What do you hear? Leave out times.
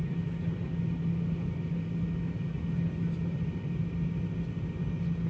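Cabin noise of an MD-80 airliner on final approach: a steady rush of airflow and the drone of its tail-mounted Pratt & Whitney JT8D turbofans, with a strong low hum and a faint steady whine above it.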